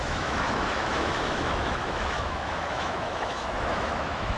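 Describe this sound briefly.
Ocean surf washing onto the beach, a steady rushing of breaking waves that swells and eases, with wind buffeting the microphone.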